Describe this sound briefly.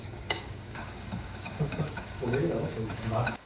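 Chopped green onion sizzling in oil in a frying pan while being stirred, with sharp taps and clicks of cooking chopsticks and a knife against the pan and cutting board.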